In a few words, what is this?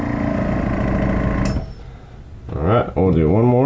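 airbrush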